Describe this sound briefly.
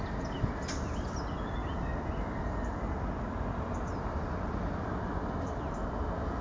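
Steady low rumble of a DART electric multiple unit slowly approaching on the line.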